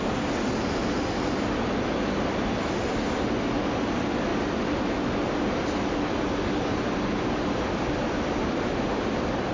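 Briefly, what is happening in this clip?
ChS200 electric locomotive standing with its machinery running.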